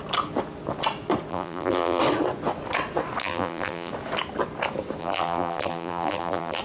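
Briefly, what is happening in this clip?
Close-miked chewing of rubbery octopus, with a steady run of wet mouth clicks and smacks.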